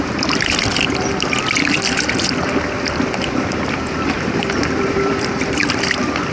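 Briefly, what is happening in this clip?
Hands working marinade into raw chicken leg pieces on a plastic plate.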